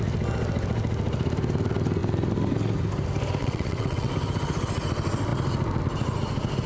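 Small motorcycle engine idling steadily, with a rapid, even beat.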